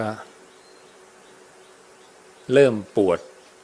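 A man speaking Thai in short phrases, a word at the start and a brief phrase near the end, with a long pause between. A faint steady hum runs under the pause.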